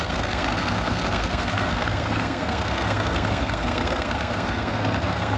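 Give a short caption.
Nitromethane-burning supercharged V8 Funny Car engines idling in a loud, steady rumble after their burnouts.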